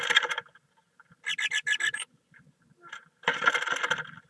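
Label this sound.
great tit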